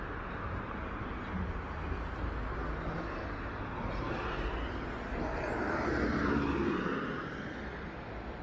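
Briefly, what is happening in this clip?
City traffic noise with a steady low rumble.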